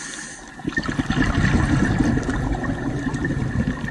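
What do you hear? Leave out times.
Scuba diver breathing through a regulator underwater, heard through a GoPro housing.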